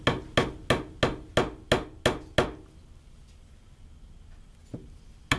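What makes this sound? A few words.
screwdriver tapping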